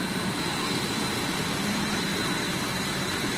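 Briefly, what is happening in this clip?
Composite cord strap production line machinery running.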